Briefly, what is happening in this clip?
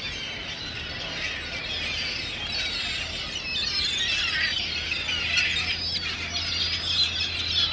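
A flock of gulls calling continuously, many overlapping squawks and cries.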